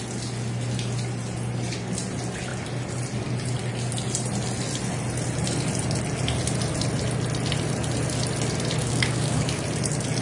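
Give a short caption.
Water running and splashing steadily in the plumbing of a sewage ejector tank that is overflowing onto the basement floor, over a steady low machine hum.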